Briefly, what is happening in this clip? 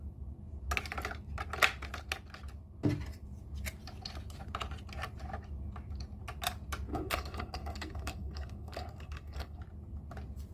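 Irregular light clicking and clattering of small hard plastic toy pieces being handled, in short bunches, over a low steady hum.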